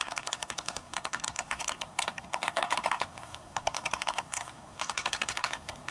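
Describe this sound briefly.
Keys of an IBM PC Convertible 5140 keyboard with ALPS brown tactile switches being typed in fast runs of clicky keystrokes.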